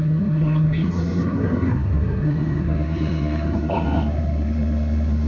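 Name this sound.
car engine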